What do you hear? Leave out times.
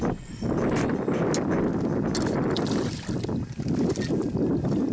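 Wind buffeting the microphone: a loud, low, rumbling noise that dips briefly a few times.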